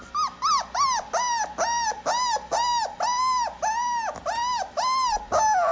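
Puppy whining: a run of about a dozen high, rising-and-falling whines, about two a second, the first few slightly higher in pitch.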